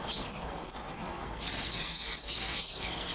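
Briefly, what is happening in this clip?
Small songbirds calling and singing.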